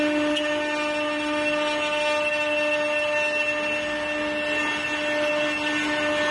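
Multi-spindle CNC wood router with rotary axes carving wooden blanks: a loud, steady whine from the spindles over the hiss of the cutters in the wood.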